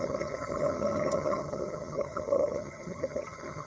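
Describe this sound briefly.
Underwater ambience heard through a diving camera's housing.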